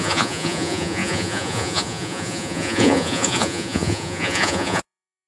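Water boiling in an aluminium saucepan while a ladle scoops it up and pours it back in, bubbling with scattered splashes and clinks; the sound cuts off suddenly about four and a half seconds in.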